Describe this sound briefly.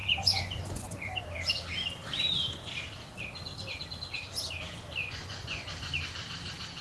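Wild birds chirping: a run of quick, short, falling high chirps.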